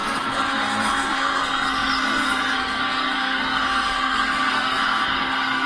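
Radio-controlled scale construction models working: a steady whirring hum from their small motors and hydraulics as the model excavator moves its arm and bucket and a model tractor drives past.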